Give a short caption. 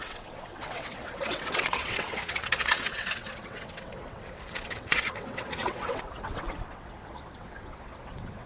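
Seawater trickling and lapping among rocks, with scattered short clicks and rustles of handling.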